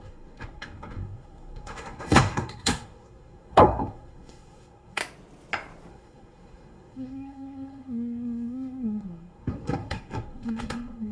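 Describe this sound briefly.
Sharp clacks and knocks of someone handling a portable butane gas stove while swapping in a new gas canister.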